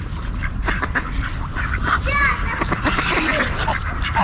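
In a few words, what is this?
duck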